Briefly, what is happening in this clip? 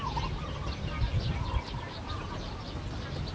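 Birds calling outdoors.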